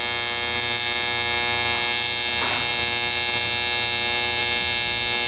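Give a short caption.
A small electric power tool running steadily with a motor whine and a hiss.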